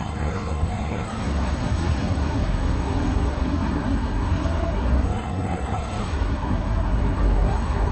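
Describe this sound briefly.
Steady city road traffic: a continuous rumble of passing cars and buses.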